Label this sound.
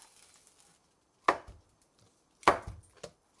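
frying chicken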